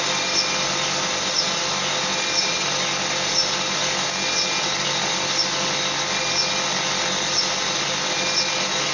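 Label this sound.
helium compressor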